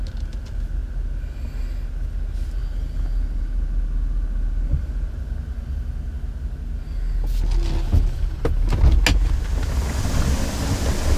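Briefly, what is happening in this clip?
Low steady rumble inside the cab of a 2012 Chevrolet Avalanche with its engine running, with light clicks and bumps from handling in the cab.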